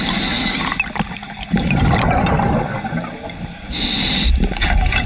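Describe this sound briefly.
Scuba regulator breathing heard underwater.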